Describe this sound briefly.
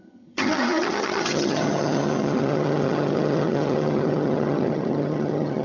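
Cold start of a 2006 Ford F-250's 5.4-litre three-valve Triton V8.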